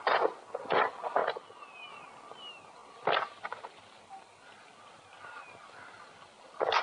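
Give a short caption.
Footsteps and hoof clops from a film soundtrack.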